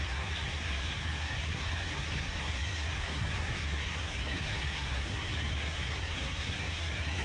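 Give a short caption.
NASCAR stock car at racing speed heard from a roof-mounted GoPro: a steady, loud wind rush and low drone. The engine's throttle lifts and reapplications are buried in it and hard to make out.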